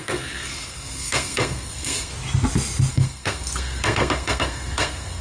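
A scattering of faint, irregular clicks and taps from small brass lock pins and springs being handled and tipped out of a disassembled lock cylinder onto a wooden workbench.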